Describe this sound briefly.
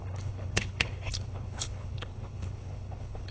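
Close-miked chewing of a mouthful of rice and mutton curry, with wet smacks and sharp mouth clicks scattered throughout.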